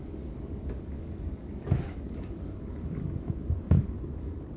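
Cordless drill driving screws in short bursts, one right at the start and another about one and a half seconds in, followed by a few sharp knocks about three seconds in. Underneath is the steady low hum of a dishwasher's circulation motor running and pushing water around.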